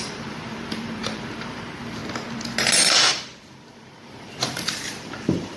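A metal T-handle screwdriver set down on a hard tabletop with a brief metallic clatter about three seconds in, then a couple of lighter knocks as the steam iron is handled.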